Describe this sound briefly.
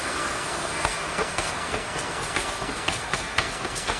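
A locomotive-hauled passenger train rolling past, wheels clattering rapidly over rail joints under a steady rumble of the passing coaches. A few brief high-pitched tones cut through.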